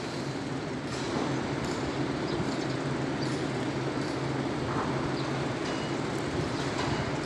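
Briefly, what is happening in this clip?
A machine running steadily with a low hum, with a few faint clicks over it.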